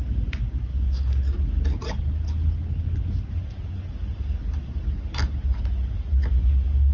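A few faint, scattered clicks and ticks of copper wire and beads being handled as the wire is threaded through a beaded wire-wrapped cuff, over a low hum.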